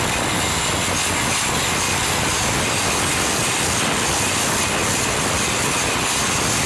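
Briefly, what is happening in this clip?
Bosch angle grinder running under load, its abrasive disc grinding truck leaf-spring steel in a steady, loud, high-pitched grind.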